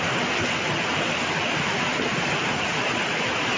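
Mountain stream rushing over rocks, a steady even hiss of water, with one brief tap about one and a half seconds in.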